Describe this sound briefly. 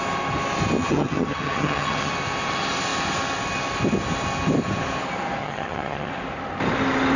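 Heavy military truck diesel engines running.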